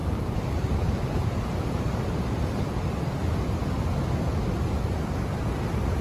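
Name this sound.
waterfall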